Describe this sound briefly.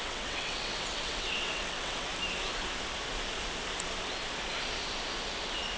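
Outdoor ambience: a steady hiss of background noise with a few short, scattered bird chirps and faint clicks.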